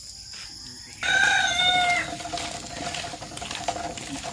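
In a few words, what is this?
ox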